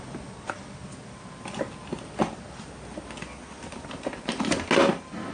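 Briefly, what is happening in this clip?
Handling noises: scattered light clicks and knocks as an opened AC adapter's circuit board and its cables are moved about.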